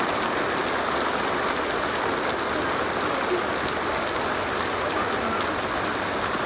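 Steady rain falling on wet brick paving and garden plants: an even hiss with individual drop splashes ticking through it.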